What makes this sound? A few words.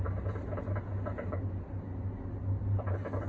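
hookah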